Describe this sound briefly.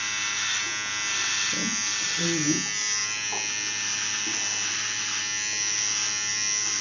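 Cordless electric hair clipper buzzing steadily as it shaves a baby's head close.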